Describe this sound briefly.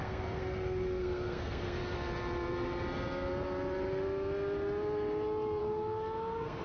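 Sport motorcycle engine running hard on a racetrack. It holds steady high revs.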